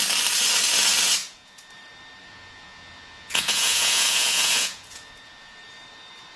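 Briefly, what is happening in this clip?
Electric arc welding on steel square tubing.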